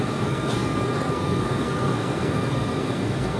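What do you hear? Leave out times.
Steady cabin noise of an Embraer 190 airliner on final approach, heard from a window seat by the wing: a constant low rush of airflow and engine sound from its General Electric CF34 turbofans, with a thin steady whine above it.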